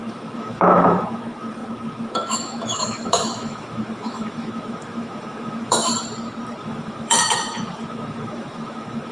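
A metal spoon and dishes clinking during a meal: a loud dull knock about half a second in, then several sharp clinks against ceramic bowls. A faint steady hum runs underneath.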